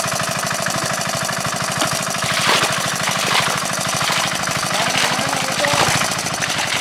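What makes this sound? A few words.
engine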